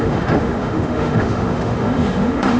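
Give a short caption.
A pitched baseball hitting the catcher's leather mitt.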